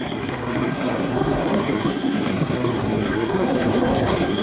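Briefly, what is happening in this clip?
Kid Trax 12-volt ride-on toy zero-turn mower driving on concrete: its small electric motors and gearboxes whine steadily over the rumble of its plastic wheels rolling on the pavement.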